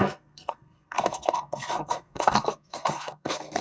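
A black plastic leak-proof Ball lid being screwed onto a glass mason jar: a knock, then a run of short, rough scraping strokes of the plastic threads on the glass, about three a second.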